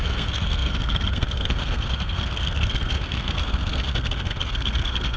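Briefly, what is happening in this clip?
Steady road noise of a car driving: tyre and wind noise over a low engine rumble.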